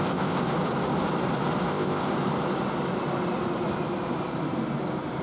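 ChS7 electric locomotive standing with its ventilation running: a steady whooshing hum that eases slightly near the end.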